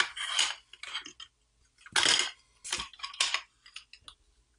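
Hard black plastic outlet covers being pulled out of an aluminium housing and handled: scattered clicks and light plastic-on-metal clatter, loudest about two seconds in.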